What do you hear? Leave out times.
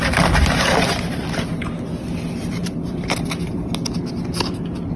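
Paper lottery tickets rustling and scraping as a hand rummages through a box of them.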